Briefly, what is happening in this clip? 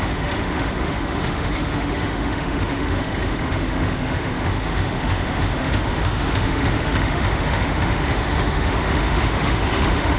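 WDM-3A diesel locomotive's ALCO 251 V16 engine working hard as it accelerates away, a heavy low rumble that slowly grows louder.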